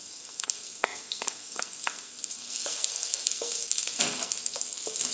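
Chopped red onions sizzling in hot oil in a wok, stirred with a wooden spatula that knocks and scrapes against the pan. The sizzle grows louder about two and a half seconds in.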